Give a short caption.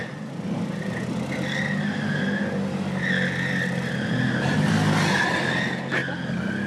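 Several motor scooter engines running as the scooters manoeuvre, with a high, wavering squeal coming and going from tyres skidding on the pavement.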